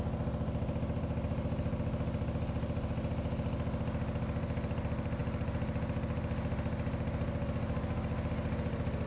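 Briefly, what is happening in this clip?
A boat's engine running steadily with a fast, even throb, heard from inside the covered wooden cabin.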